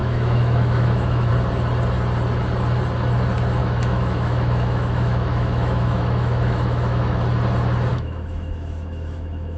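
Haier HLC1700AXS washer-dryer combo's drum motor running with a steady hum while the drum turns the load, then cutting out about seven and a half seconds in. This is the machine struggling with an unbalanced load in its final spin.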